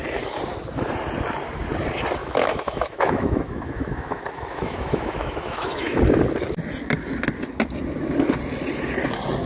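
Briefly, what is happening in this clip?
Skateboard wheels rolling on concrete.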